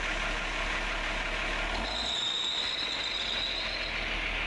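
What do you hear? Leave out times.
Bus diesel engine idling steadily in the open engine bay.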